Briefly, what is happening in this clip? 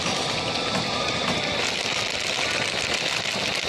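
Mutton and tomato masala frying in a pressure cooker.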